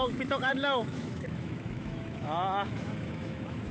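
Steady low rumble of a passenger boat under way, with voices over it, loudest in the first second.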